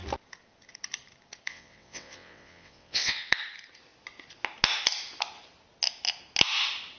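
Aluminium drink can being handled, with a series of sharp clicks as fingernails work at the ring-pull, then cracked open with a pop and a short fizzing hiss near the end.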